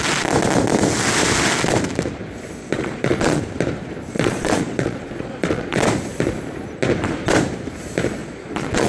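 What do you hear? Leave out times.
Aerial fireworks going off.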